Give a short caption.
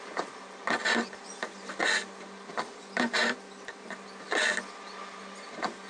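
Embroidery needle piercing fabric stretched taut in a hoop, with green stranded cotton thread drawn through after it.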